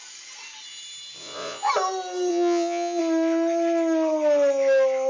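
Rottweiler howling: one long howl that begins about two seconds in with a quick upward swoop, then holds a steady pitch that sags slowly.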